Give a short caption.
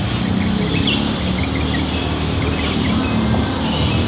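Small birds calling.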